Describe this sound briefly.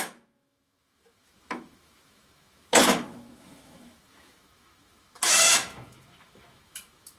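Metal parts of a workshop build clanking and knocking in a few separate strokes.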